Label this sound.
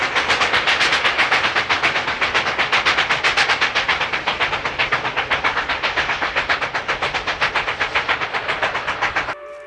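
steam locomotive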